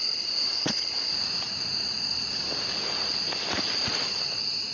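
Steady high-pitched insect chorus, such as crickets in grass. Two sharp knocks come about a second in and again near four seconds in.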